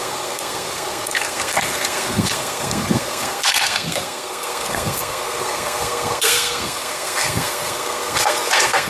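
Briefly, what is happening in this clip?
Irregular clicks and metallic clinks of hand tools being handled, a few sharper knocks among them, over a steady mechanical hum.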